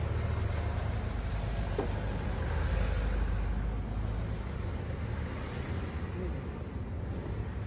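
Steady low rumble of motor-vehicle engine and street traffic noise, with a faint click about one and a half seconds in.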